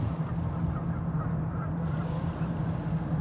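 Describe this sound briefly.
A steady low rumble, with many brief, faint honking bird calls scattered over it.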